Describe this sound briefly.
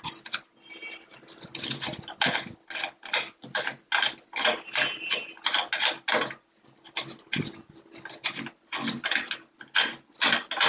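Glass lamp shade and its plastic holder ring being twisted by hand onto a light-fixture socket: a long run of quick, uneven clicks and scrapes.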